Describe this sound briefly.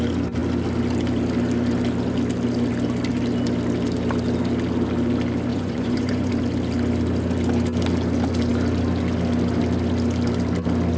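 Water pouring steadily from a pond filter's return pipe into the pond, over a steady low hum.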